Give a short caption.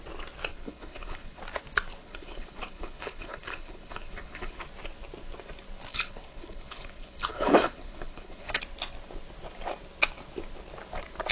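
Close-miked eating of chewy wide Chinese glass noodles in spicy tteokbokki sauce: wet mouth clicks and smacks of chewing throughout.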